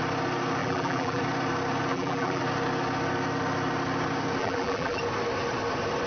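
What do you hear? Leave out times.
Tractor engine running steadily.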